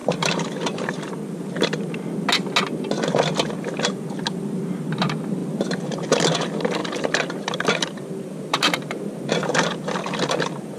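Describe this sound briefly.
Cooked mussel shells clicking and clattering against each other, the steel pot and the plate as they are lifted out of the pot and served, in quick irregular clicks throughout.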